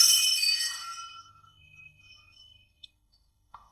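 Altar bells rung at the priest's communion: a few quick strikes close together, then a bright, high ringing that fades out over about a second and a half.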